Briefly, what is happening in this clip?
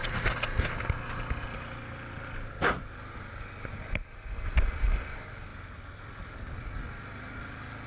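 Handling noise from an action camera held in the hands.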